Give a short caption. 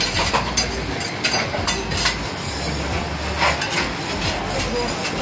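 Hiroshima-style okonomiyaki (cabbage heaps under pork belly) sizzling on a steel teppan griddle.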